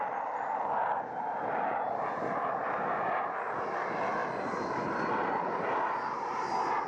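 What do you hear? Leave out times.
Boeing F/A-18F Super Hornet's twin General Electric F414 turbofans: loud, steady jet noise overhead during a demonstration pass.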